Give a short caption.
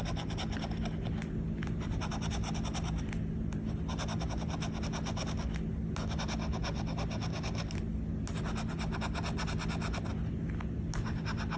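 The edge of a bottle opener scraping the coating off a scratch-off lottery ticket.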